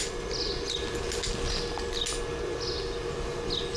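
Light metal clicks and taps from handling and fitting a thermometer probe into the top of a stainless-steel still column, over a steady hum.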